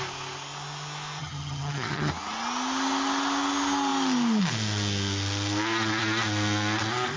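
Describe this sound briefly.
Straight grinder (die grinder) running with a burr in olive wood, a steady motor whine with grinding noise.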